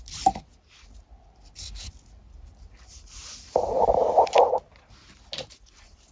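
Nylon paracord rubbing and rustling as hands handle and straighten the strands: a few short rustles, then a louder, longer rub about three and a half seconds in, and a small click near the end.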